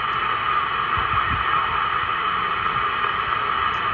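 Steady hiss of band noise from a President Lincoln II+ CB radio's speaker, receiving on lower sideband with no station coming through: the open channel between skip transmissions.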